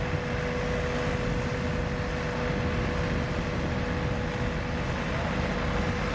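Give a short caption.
A diesel engine on a Mack boom truck running steadily, with a steady whine over it for much of the time.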